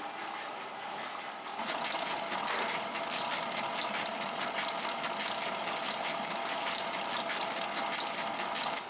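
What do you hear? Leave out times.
Steady machine hum of bakery equipment with light ticking.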